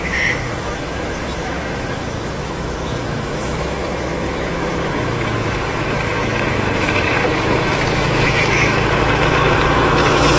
大鳥溪, Daniao, Dawu Township - On the dry river
In the valley area, Bird call, Dog barking, traffic sound, On the dry river
Zoom H2n MS+XY